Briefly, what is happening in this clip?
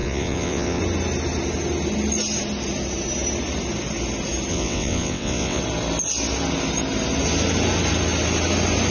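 Heavy diesel truck engines working hard in low gear round a steep hairpin climb, the engine note rising and falling.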